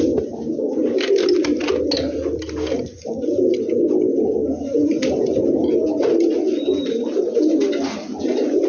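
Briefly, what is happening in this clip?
Domestic pigeons cooing without pause, several birds overlapping.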